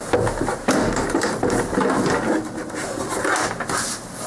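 Plastic rear housing of a CRT monitor being worked loose and lifted off: a string of hard-plastic clicks, knocks and scraping, the sharpest click about half a second in.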